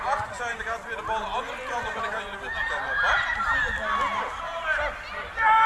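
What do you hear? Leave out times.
Children's voices calling out in scattered bursts.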